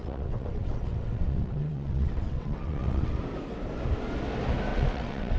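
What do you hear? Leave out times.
Toyota Land Cruiser 70-series (LC71) on the move: a steady, loud, low engine and driveline rumble.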